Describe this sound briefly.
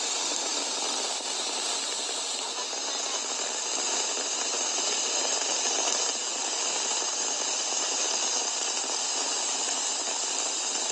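Floodwater rushing past a half-submerged lorry: a steady, hissy rush with no low rumble.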